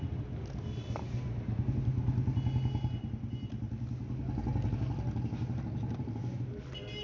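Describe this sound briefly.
An engine running steadily close by, a low, fast-pulsing hum.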